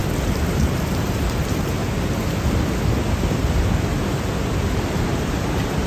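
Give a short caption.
Steady roar of a glacial mountain torrent.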